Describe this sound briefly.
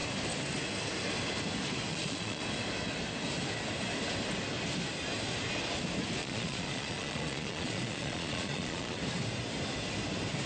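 Train rolling through a grade crossing, its wheels on the rails making a steady, loud rumble that continues without a break.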